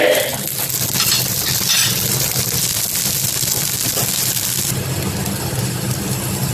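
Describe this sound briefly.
Adai batter sizzling in oil on a hot tawa.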